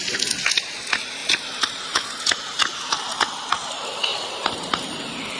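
Stone pestle pounding red chilies in a stone mortar: a run of sharp knocks, about three a second, that stops near the end.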